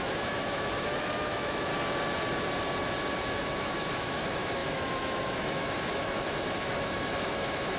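Electric motor and 5045 bullnose propeller of an FPV model plane, heard from its onboard camera: a steady whine at part throttle over rushing wind noise. The pitch sags slightly about four and a half seconds in, then climbs sharply right at the end as the throttle is opened.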